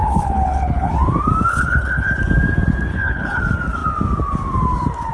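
Emergency vehicle siren sounding a slow wail: its pitch falls, swings back up about half a second in, holds high briefly, then falls slowly again.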